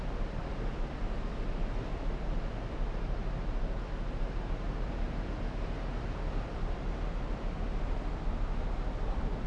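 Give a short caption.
Steady rushing of water churned up by a cruise ship's thrusters as the ship pulls away from its pier, with a deep rumble underneath.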